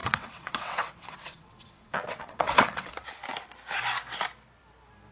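Cardboard packaging being handled and unpacked: a string of taps, knocks and short rustles as the box is opened and its contents are lifted out. It goes quieter near the end.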